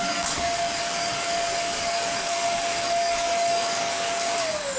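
Dyson DC50 vacuum cleaner running, its main motor giving a steady whine with a rushing air hiss, while the brushroll stays dead, typical of its blown brushroll control board. There are a few light clicks, and near the end the motor is switched off and its whine starts falling as it spins down.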